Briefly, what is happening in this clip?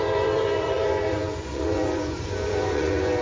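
CSX freight locomotive's air horn blowing long blasts.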